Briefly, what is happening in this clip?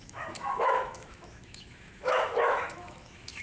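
A dog barking.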